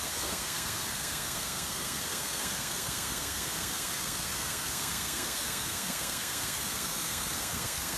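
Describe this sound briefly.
Athabasca Falls, a large waterfall of whitewater pouring over rock ledges into a gorge, giving a steady, even rushing roar.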